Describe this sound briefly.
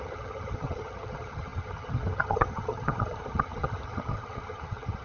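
Underwater ambience picked up by a diver's camera while freediving: a steady low rumble with scattered sharp clicks and crackles.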